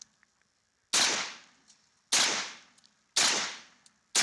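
Garaysar Fear-116 12-gauge semi-automatic shotgun firing four shots, about one a second. Each is a sharp blast that dies away over about half a second.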